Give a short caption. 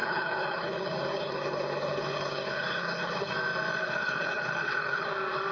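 Kubota BX subcompact tractor's three-cylinder diesel engine running steadily while the tractor stands still, heard from the operator's seat.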